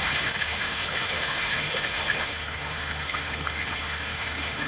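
Shallow floodwater running across a paved road, a steady rush of water with a low steady hum underneath.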